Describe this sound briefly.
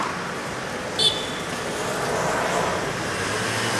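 City street ambience.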